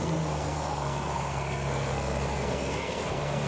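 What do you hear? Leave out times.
Diesel coach buses driving up a winding hill road, engines running under load with the pitch rising and falling.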